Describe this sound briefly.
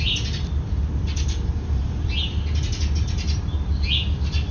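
Small birds chirping outdoors.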